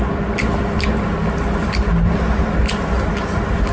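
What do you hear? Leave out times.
Hands squishing and mixing rice with jute-leaf fish curry on steel plates, with chewing and scattered light clicks, over a faint steady hum.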